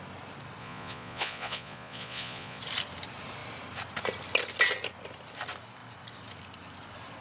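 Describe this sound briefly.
Split fatwood sticks clattering against one another and the metal grill grate as they are stacked over a burning piece of fatwood on charcoal.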